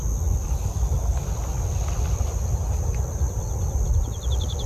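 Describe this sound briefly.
Insects singing, crickets among them: a steady high trill.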